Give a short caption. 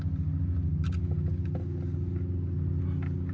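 Light clicks and taps of metal hydraulic hose fittings and the plastic pump body being handled as the hoses are worked into a Volvo Penta SX-A power trim/tilt pump, over a steady low hum.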